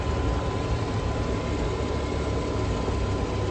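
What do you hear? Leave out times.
Jeep Wrangler Rubicon crawling over a large boulder at low speed.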